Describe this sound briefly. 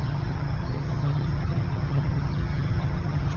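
Outdoor ambience: birds chirping in many short, scattered calls over a steady low rumble and a thin, steady high-pitched whine.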